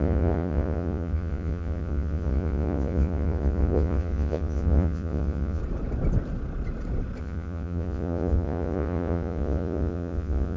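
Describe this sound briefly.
Open-sided safari vehicle driving over grassland: a steady low rumble from engine and chassis, with wind buffeting the microphone.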